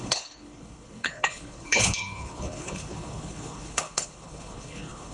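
Ceramic dishes clinking: several sharp clinks and knocks, the loudest about one and a half seconds in with a short ring, as a small ceramic dish and a spatula knock against a ceramic mixing bowl.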